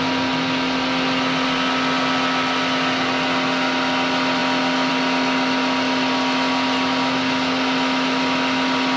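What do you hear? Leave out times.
Electric pressure washer running steadily: a constant motor-and-pump hum, with the water jet hissing against the aluminium fins of an air-conditioner coil.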